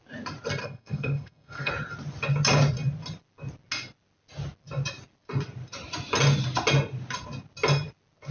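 A nut being spun by hand down a bolt that clamps a steel template plate to a cleaver blank in a vise: faint, irregular metal clicks and short scrapes.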